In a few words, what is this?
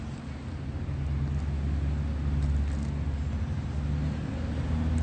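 food packets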